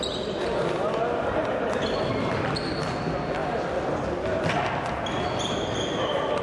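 Indoor futsal game in an echoing sports hall: indistinct shouting and chatter from players and spectators, with the ball being kicked and thudding on the wooden floor and brief high squeaks of shoes on the court.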